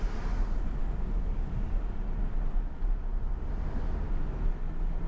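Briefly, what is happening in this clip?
Taxi driving slowly along a city street.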